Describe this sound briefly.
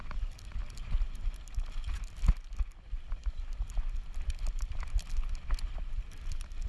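E-bike ridden fast over a rough dirt trail: a rumble of wind and riding noise on the microphone, with frequent clicks and rattles as the bike jolts over bumps.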